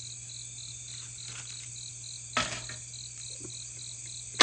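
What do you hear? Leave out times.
Insects chirping in a steady, rapidly pulsing trill over a higher, even buzz, with scattered faint clicks and taps.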